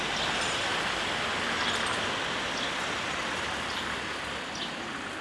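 Steady rush of road traffic noise that eases off slightly near the end.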